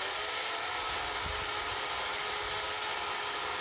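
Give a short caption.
Parkside 1400 W electric chainsaw cutting through a tree branch.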